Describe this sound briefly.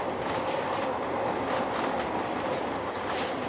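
A JR East 201 series electric commuter train running at speed, heard from the driver's cab.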